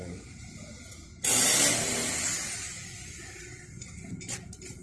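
A sudden loud hiss about one and a half seconds in, fading away over a second or so, followed by faint scattered clicks.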